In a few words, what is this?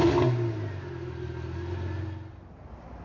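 vehicle engine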